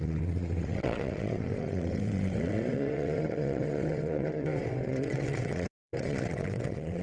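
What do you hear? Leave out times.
Demolition derby car engines revving hard, their pitch rising and falling again and again, with sharp crashes of car-to-car hits now and then.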